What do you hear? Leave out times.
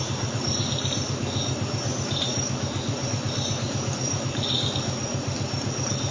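Forest insects calling.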